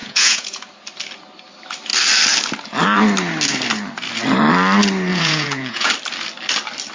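Die-cast toy cars clicking and clacking as they are pushed into each other on carpet, with two drawn-out vocal noises whose pitch rises and falls, a person making sounds for the cars, about midway.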